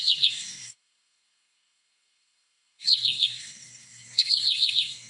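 Recorded American goldfinch giving its 'potato chip' (per-chic-o-ree) call: quick runs of three or four short down-slurred notes, repeated several times. A gap of silence falls about half a second in.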